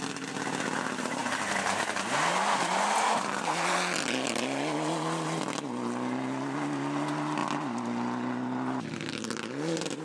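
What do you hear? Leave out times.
Mitsubishi Lancer Evolution rally car's turbocharged four-cylinder engine revving hard on a gravel stage, its pitch climbing and dropping several times with throttle and gear changes, over a hiss of tyres and gravel.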